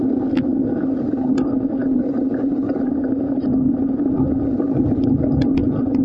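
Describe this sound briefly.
Steady riding noise from a road bike moving along a rough track: wind on the microphone and tyre roar, with scattered clicks and rattles.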